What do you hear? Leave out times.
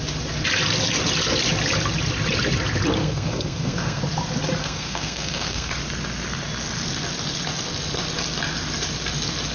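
Tilapia fillets sizzling faintly in oil in a frying pan, with small crackles.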